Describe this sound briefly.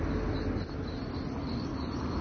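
Road traffic passing nearby: a steady rush of cars going by.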